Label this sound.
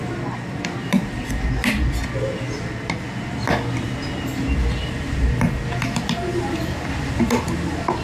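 plastic bottle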